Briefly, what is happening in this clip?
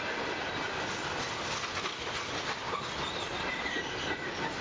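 Loaded open hopper cars of a freight train rolling past close by: a steady, loud rumble and clatter of steel wheels on the rails.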